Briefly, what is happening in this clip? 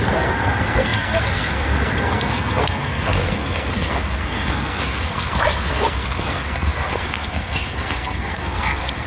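Dogs moving about close by: scattered light clicks and taps over a low steady rumble.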